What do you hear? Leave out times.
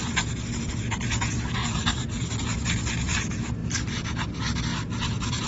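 Pen scratching across notebook paper in quick, uneven strokes.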